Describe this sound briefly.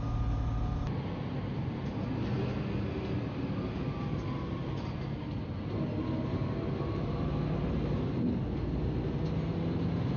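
Interior noise of a Wrightbus Streetlite single-deck bus under way.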